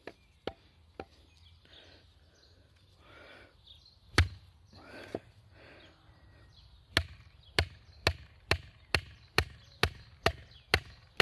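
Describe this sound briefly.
Wooden baton striking the spine of an Albainox fixed-blade knife to split a log round (batoning).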